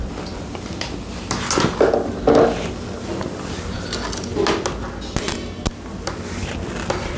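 Rustling and light knocking of insulated wires being handled on a wooden table, with two sharp clicks a little past the middle, about half a second apart, as a series test lamp is connected and lights.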